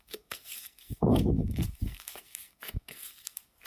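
Glossy slime being squeezed and pressed by hand into glitter, with sticky squelches and small popping clicks; one long, loud squelch about half a second in.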